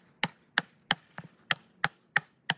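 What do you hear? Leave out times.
An Adler canoe axe chopping into a fallen log.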